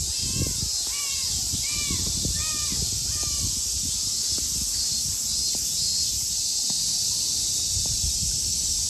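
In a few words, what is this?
crow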